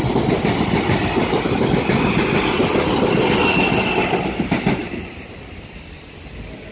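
Class 444 electric multiple unit running past over a level crossing, its wheels clattering fast and rhythmically over the rail joints. The clatter cuts off suddenly about four and a half seconds in as the last coach clears, leaving a lower hum with a faint rising tone near the end.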